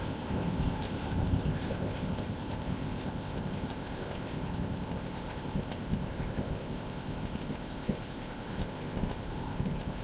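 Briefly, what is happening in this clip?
Wind rushing over the microphone and tyre noise from a road bicycle rolling along a paved path.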